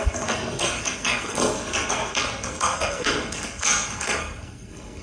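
Kittens scrambling over a paper sack and plastic bags: irregular rustling and crinkling with quick taps and scratches, dying away about four and a half seconds in.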